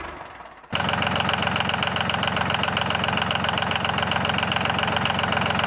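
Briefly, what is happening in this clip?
Engine-like motor drone, running steadily.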